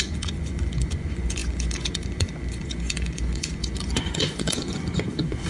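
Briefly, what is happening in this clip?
Plastic action figures handled and posed by hand: scattered sharp clicks and snaps of plastic parts and joints, with a few short scraping rubs, over a steady low hum.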